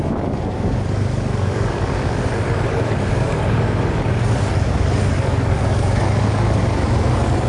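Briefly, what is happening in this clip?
Honda Gold Wing GL1500's flat-six engine running steadily at low town speed, heard from the rider's seat with road noise.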